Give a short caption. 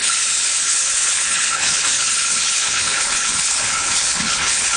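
Steady loud hiss of steam from the open cylinder drain cocks of a 0-6-0T saddle-tank steam locomotive as it moves slowly forward, with a thin steady high tone running under the hiss.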